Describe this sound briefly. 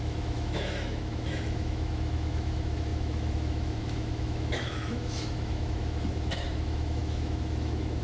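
A steady low mechanical hum with several fixed tones above it, continuous and unchanging, with a few brief sharp sounds scattered through.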